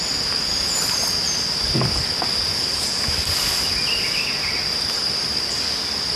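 Insects calling in a steady, unbroken high-pitched drone, with a couple of soft knocks about one and a half seconds in.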